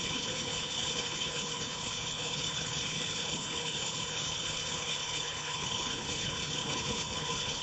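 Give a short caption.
Mini electric RC helicopter's motor and rotors heard from a camera mounted on the helicopter.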